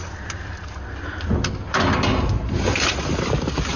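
Cardboard boxes and loose trash rustling and scraping as a box is shifted and pulled up out of a steel dumpster, with a few sharper knocks about two and three seconds in. A low steady rumble runs underneath.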